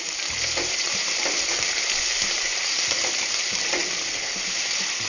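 Sliced shallots and green chillies sizzling steadily in hot groundnut oil in a kadai, with a spoon stirring them and now and then clicking against the pan.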